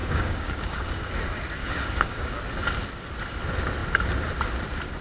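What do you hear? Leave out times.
Small motorboat moving slowly through choppy water.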